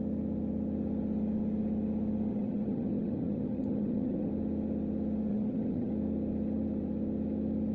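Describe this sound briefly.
Turbocharged Chevrolet Silverado's engine and exhaust heard from inside the cab.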